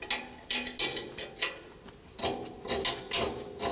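Irregular light metal clicks and scraping as a tow-hook bolt and flag nut are threaded together by hand on a steel bumper bracket. The clicks come closer together in the second half.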